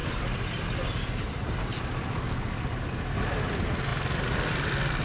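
Busy street traffic: vehicle engines running nearby in slow traffic, a steady low hum that grows a little stronger about three and a half seconds in.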